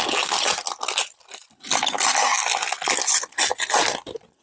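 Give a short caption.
Wrapper of a Donruss football trading-card pack being torn open and crinkled, in several crackling bursts with short pauses between them.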